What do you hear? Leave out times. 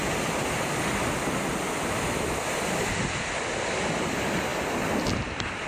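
Waterfall at very close range: a loud, steady rush of falling water, with spray hitting the camera in the flow.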